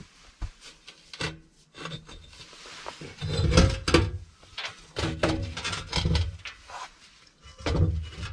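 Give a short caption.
Bricks being handled and laid on a small brick stove: repeated knocks and clinks of brick against brick, with scraping as bricks and a flat stove-top plate are slid into place.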